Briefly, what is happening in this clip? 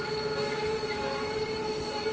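Freight train of container wagons rolling past, its wheels squealing with several steady high-pitched tones over the rumble. The sound slowly fades as the last wagons pass.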